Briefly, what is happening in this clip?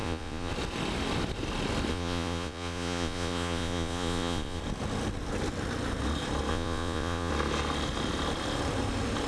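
Yamaha XTZ 250 Ténéré's single-cylinder engine running as the bike rides along, under a steady rush of wind and road noise.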